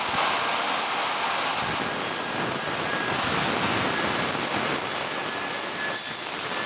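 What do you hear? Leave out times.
Swiwin 170 N model jet turbine running steadily at part throttle, about 100 newtons of thrust: a loud rushing roar with a thin high-pitched whine.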